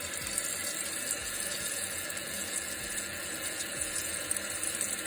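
Toilet running nonstop, a steady rush of water in the tank. The flapper has come off its hinge, so the tank can't fill and the fill valve keeps running.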